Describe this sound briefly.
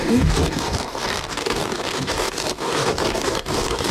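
Padded boxing gloves rustling and crinkling as they rub against each other and grip a Rubik's cube. Irregular small clicks and knocks come from the cube being handled.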